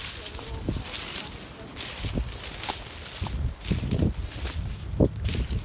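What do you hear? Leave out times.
Footsteps through a field of dry standing soybean plants: the brittle stalks and pods rustling and crackling against the legs, with an uneven low thump at each step.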